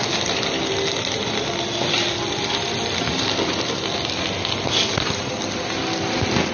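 Skewered paneer and pineapple sizzling over a charcoal grill, a steady hiss with small crackles. There is one sharp click about two-thirds of the way through.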